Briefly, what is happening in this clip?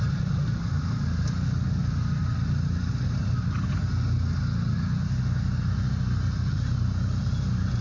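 Can-Am ATV engine running at low, fairly steady revs as the quad crawls over mud and rocks, heard from the rider's seat.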